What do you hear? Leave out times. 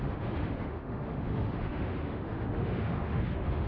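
Downhill mountain bike ridden fast over roots and dirt, heard through an action camera's microphone: heavy wind buffeting over the mic with the bike's continuous rattle and chatter of tyres and frame over the rough ground.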